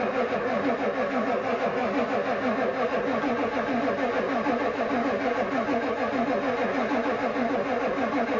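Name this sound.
starter motor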